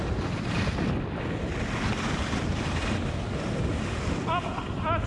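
Wind rushing over an action-camera microphone on a skier moving fast down a groomed piste: a steady, loud buffeting. About a second before the end come a few short, wavering high-pitched vocal calls.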